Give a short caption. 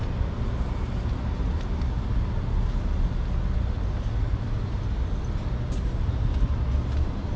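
Street ambience: a steady low rumble of road traffic with a constant background hiss.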